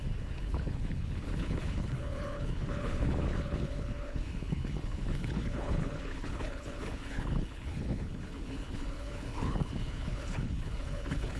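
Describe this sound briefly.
Wind buffeting the camera's microphone and mountain-bike tyres rumbling over a loose dirt trail on a fast downhill run, with occasional knocks from bumps and brief whines that come and go.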